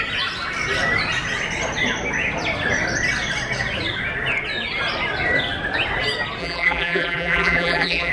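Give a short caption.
Many caged white-rumped shamas (murai batu) singing over one another in a dense, continuous chorus of loud whistles and warbles.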